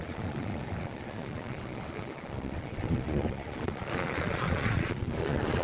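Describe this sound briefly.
Heavy rain pouring steadily, with wind gusting against the microphone.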